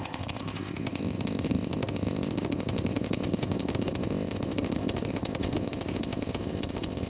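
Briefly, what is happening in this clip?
Gasoline chainsaw.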